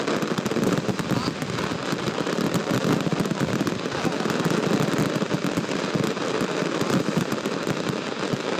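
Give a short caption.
Fireworks display going off in a dense barrage.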